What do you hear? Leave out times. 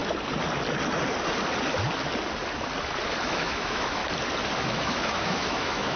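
Small sea waves washing and lapping over shoreline rocks, the surf swelling and easing in turn.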